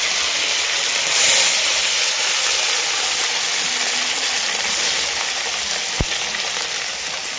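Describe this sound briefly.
Small fish sizzling as they fry in hot mustard oil.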